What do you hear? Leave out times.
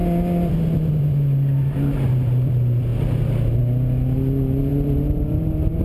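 Honda Civic EK9's four-cylinder engine being driven hard through an autocross course.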